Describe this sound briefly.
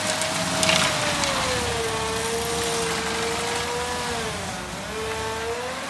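Stump grinder attachment on a Cat 308 E2 CR mini excavator grinding out a stump, over the excavator's diesel running at high revs. The grinder's whine keeps sagging in pitch as the cutter bites into the wood and climbing back as it frees up.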